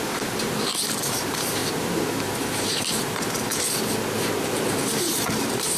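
Tarot cards sliding against one another as they are moved through the hand one at a time: several faint, papery swishes with small clicks, roughly one every second.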